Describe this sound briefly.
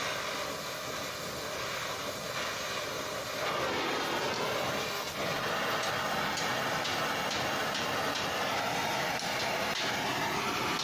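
Gas cutting torch flame hissing steadily while heating a wrapped steel collar.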